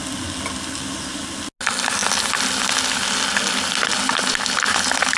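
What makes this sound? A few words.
frying food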